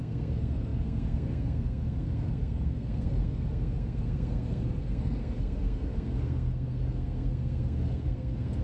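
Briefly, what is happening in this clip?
Steady low rumble of a vehicle's engine and road noise heard from inside the cabin while driving.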